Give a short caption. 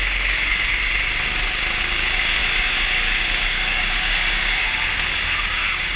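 Racing kart engine running hard close to an onboard camera, with the level dipping briefly a few times as the throttle eases for corners.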